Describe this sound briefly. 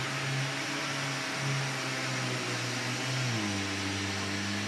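Vax VCU-03C commercial upright vacuum cleaner running on carpet, a steady rushing hiss.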